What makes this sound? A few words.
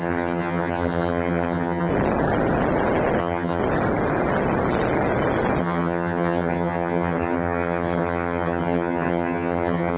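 fireworks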